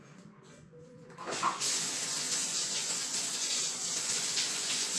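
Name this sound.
jacuzzi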